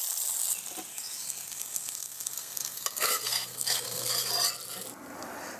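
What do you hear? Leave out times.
Rohu fish pieces sizzling in hot oil, fried through and being lifted out, with scattered clicks and scrapes of a metal spatula against the pan.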